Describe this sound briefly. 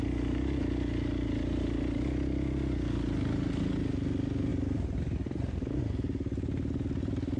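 ATV engine revving, its pitch swooping up and down as a quad slides across loose gravel.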